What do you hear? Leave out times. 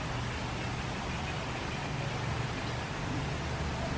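Steady rushing background noise with a low hum underneath, unchanging throughout.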